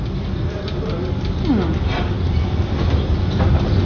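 A steady low rumble of background machinery runs throughout. About halfway through comes a short falling glide in pitch.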